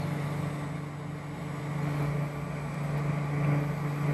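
Steady low hum with fainter higher overtones, even throughout, with no other events.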